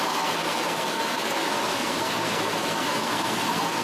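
Steady background hiss with a faint steady hum, unchanging throughout.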